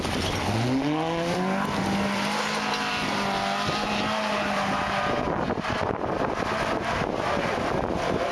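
Volvo 240-series rally car accelerating out of a gravel hairpin. The engine revs climb about half a second in, then hold steady for a few seconds before the engine tone drops away as the car leaves, over a constant rushing noise.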